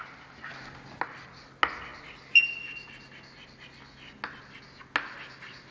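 Chalk writing on a blackboard: sharp taps of the chalk striking the board at uneven intervals between faint scratching strokes, with a brief high chalk squeak about two seconds in.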